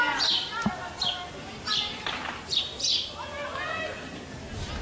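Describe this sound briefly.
Distant shouts of field hockey players calling to each other across the pitch, in short bursts throughout, with a few sharp knocks among them.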